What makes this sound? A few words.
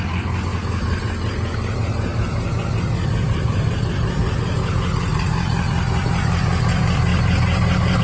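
diesel engine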